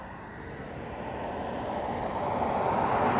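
Audi Q8 TFSI e plug-in hybrid SUV approaching on an open road, its noise a steady rush that grows louder throughout as it nears.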